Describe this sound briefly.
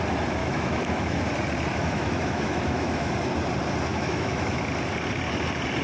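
A 2006 Standard combine harvester running steadily under load as it cuts paddy: a loud, unbroken machine noise over a deep engine hum.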